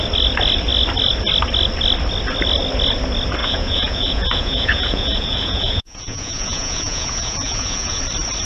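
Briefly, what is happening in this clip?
Night insects, crickets, chirping and trilling: a fast pulsing chirp over a steady high trill, with a few faint clicks.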